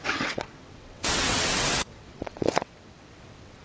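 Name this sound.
static noise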